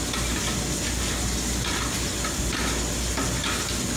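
Steel tongs stirring and sloshing in a steel basin of salt quench water while fishing out freshly hardened steel hammer heads, with a few light metal clicks as the tongs touch the heads and basin, over a steady background hiss.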